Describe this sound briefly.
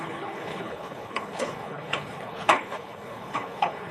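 Scattered metal clicks and clinks of an 8 mm spanner working loose a brass burner jet on a gas stove's steel frame.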